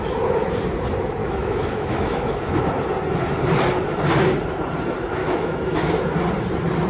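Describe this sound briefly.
London Underground Northern line 1995 Stock train running through a deep tube tunnel, heard from inside the carriage: a loud, steady rumble.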